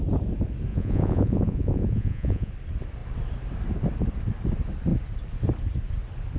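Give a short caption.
Water sloshing around the legs of someone wading in a river.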